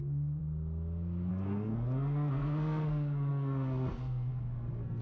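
Straight-piped BMW M4 F82's twin-turbo inline-six exhaust, loud as the engine pulls: its note rises in pitch over about a second and holds, then drops abruptly about four seconds in at a gear change and runs on steady and lower.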